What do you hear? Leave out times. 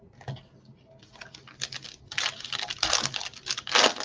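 Foil wrapper of a Panini Mosaic football-card pack being torn open and crinkled by hand.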